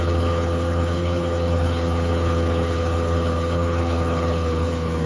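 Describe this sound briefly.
Mariner 3.3 hp single-cylinder two-stroke outboard motor running steadily at speed under way.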